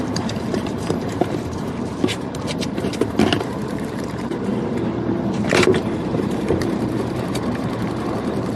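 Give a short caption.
Scattered sharp clinks and knocks of metal vise parts and tools being handled on a workbench, about half a dozen hits spread out over a faint steady background.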